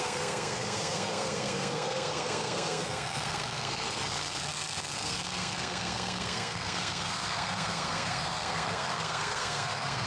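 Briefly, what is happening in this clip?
Several unmuffled demolition-derby car engines running hard and revving at once, a loud steady roar with shifting pitch.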